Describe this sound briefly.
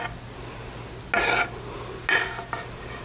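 Knife blade scraping chopped cooked chicken off a wooden cutting board into a ceramic mixing bowl.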